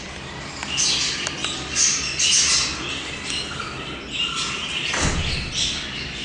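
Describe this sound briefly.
Birds in zoo aviaries chirping and calling, many short high chirps and squawks following one another.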